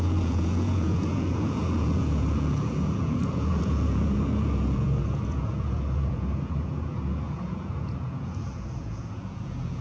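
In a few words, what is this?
vehicle engine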